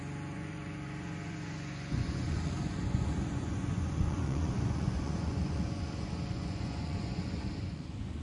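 A small engine runs steadily. About one and a half seconds in, a hot-air balloon's propane burner fires with a loud rushing blast that lasts around six seconds and then eases off.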